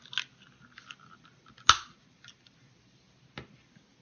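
Clear plastic waterproof action-camera housing being handled and shut around the camera: scattered small plastic clicks and rubbing, with one loud sharp snap about two seconds in as the housing's back door is clamped closed.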